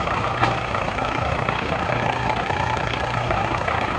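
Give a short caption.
Bus engine idling steadily.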